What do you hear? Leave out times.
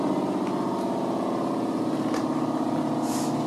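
Steady drone of a machine running, a motor or engine hum made of several steady tones.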